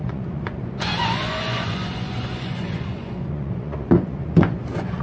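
Ryobi cordless drill running for about two seconds, starting about a second in, its motor whine rising in pitch as it drives out a screw on the weed eater's clutch housing. Three sharp knocks follow near the end.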